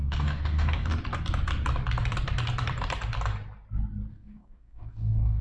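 Fast typing on a computer keyboard, a quick run of key clicks lasting about three seconds that stops about three and a half seconds in, with a low hum underneath.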